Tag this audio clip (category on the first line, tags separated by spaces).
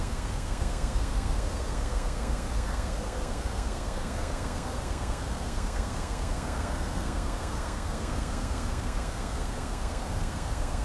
Soundscapes > Nature
artistic-intervention raspberry-pi sound-installation modified-soundscape Dendrophone weather-data data-to-sound field-recording phenological-recording natural-soundscape alice-holt-forest soundscape nature